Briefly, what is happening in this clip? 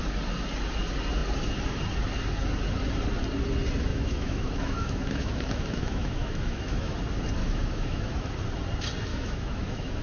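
City street ambience in the rain: traffic running on a wet road, making a steady low rumble and hiss.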